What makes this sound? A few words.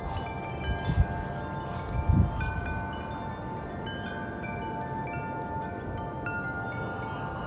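wind chime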